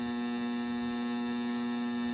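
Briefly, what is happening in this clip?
Cretors caramelizer's buzzer sounding one loud, steady buzz. It signals that the caramel mix has reached the temperature controller's set point and is ready, with the heat shut off automatically.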